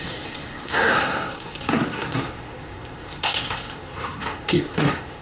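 Hard plastic clicks and rattles of a Transformers Terrorcon Cliffjumper figure's parts being twisted and snapped into place while it is transformed by hand, with a sharp click about five seconds in.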